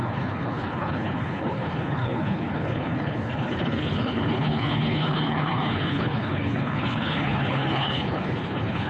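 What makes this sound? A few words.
traffic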